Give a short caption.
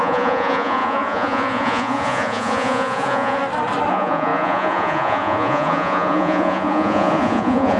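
Several autocross buggies racing on a dirt track. Their engines run hard and rise and fall in pitch as the cars accelerate and lift for the corners.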